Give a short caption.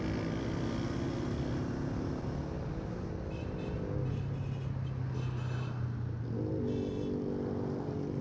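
Small single-cylinder motorcycle engine running under way, its pitch rising and falling with the throttle.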